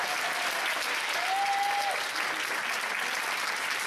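Concert audience applauding steadily at the end of a piece, with a few brief calls from the crowd above the clapping, one held for about half a second near the middle.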